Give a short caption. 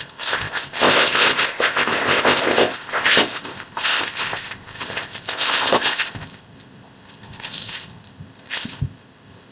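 A cat biting, clutching and kicking a plush fish kicker toy.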